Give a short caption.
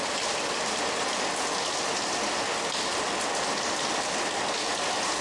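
Steady rain falling on the station's platform canopy and track, a continuous hiss flecked with many small drip ticks, with a faint steady tone underneath.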